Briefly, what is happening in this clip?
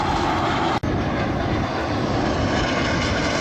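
Jet noise of Korean Air Force T-50B jets flying past overhead, a steady loud roar from their turbofan engines.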